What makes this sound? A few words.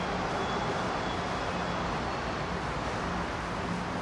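traffic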